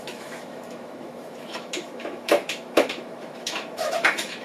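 Folding treadmill being unfolded and its deck lowered from the upright position: a series of sharp clicks and knocks from the frame, the two loudest about two and a half and three seconds in.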